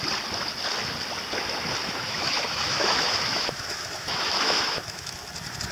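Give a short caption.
Wind buffeting the microphone over small waves lapping against shore rocks, with a steady high hiss underneath.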